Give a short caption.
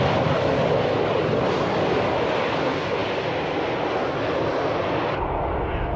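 Jet engines of a rear-engined jet transport aircraft running loudly as it taxies, a dense roar.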